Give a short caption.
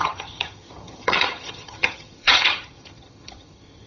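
Tarot cards being handled on a table: a run of short papery swishes and slaps.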